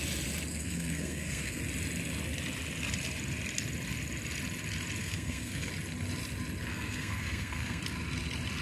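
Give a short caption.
Battery-powered Railking toy train running along its track, a steady motor whirr with wheel rattle, its battery nearly flat.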